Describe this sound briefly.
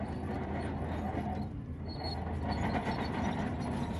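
Crawler bulldozer working: its diesel engine running under load while the steel tracks squeal and clank, with two brief lulls.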